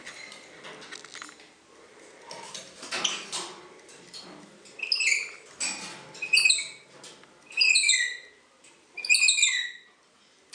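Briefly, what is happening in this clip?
Green-naped lorikeet at its wire cage and plastic toy.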